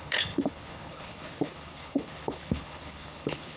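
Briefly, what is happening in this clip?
A dozen or so sharp wooden knocks and clacks at uneven spacing, some ringing briefly, as the pole of a shop's noren curtain is handled and set in place.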